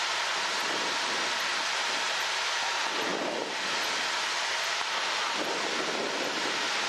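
Steady rushing cabin noise of a 1978 Cessna 172 Skyhawk in flight on approach: airflow and engine heard as an even, loud hiss with no clear engine note.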